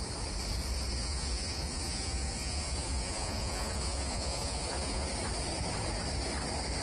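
Steady high-pitched chorus of insects in the scrub and trees, with a low rumble underneath.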